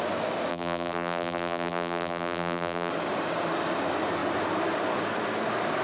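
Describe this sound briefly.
Twin-engine turboprop airliner's engines and propellers running as it turns at the top of the runway.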